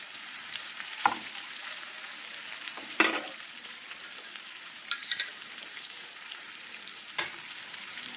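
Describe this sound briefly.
Boiled taro root (arbi) pieces sizzling steadily in oil in a pan over low heat, with a spatula stirring them and now and then knocking sharply against the pan.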